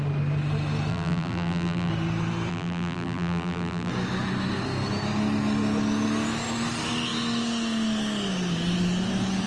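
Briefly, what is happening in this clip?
Turbocharged diesel engine of an Allis-Chalmers D21 pulling tractor running hard under load as it drags the weight-transfer sled.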